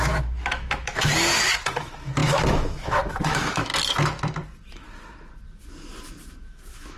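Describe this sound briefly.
Cordless drill running in short spurts, backing out the screws of a round waffle maker's plastic and stainless steel housing, mixed with knocks and clatter as the metal and plastic parts are handled and set down.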